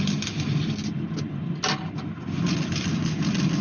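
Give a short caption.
Small plastic model kit parts being handled on a work surface, with irregular clicking, tapping and rattling over a faint steady low hum.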